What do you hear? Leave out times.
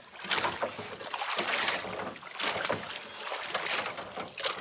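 Oars of a metal rowboat working through the water.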